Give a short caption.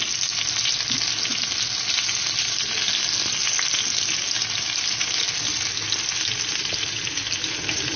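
Chicken pieces in egg coating shallow-frying in hot oil in a black iron pan: a steady crackling sizzle with fine spitting pops.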